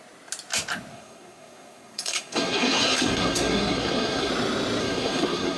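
Camper van engine being started: a few clicks, then a short crank and it catches just under two and a half seconds in, settling into a steady idle.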